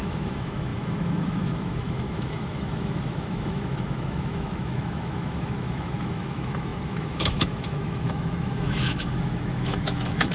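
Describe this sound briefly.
Jaguar XJS engine and road noise heard from inside the cabin while driving.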